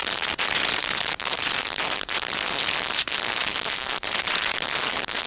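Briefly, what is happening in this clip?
Crackling static.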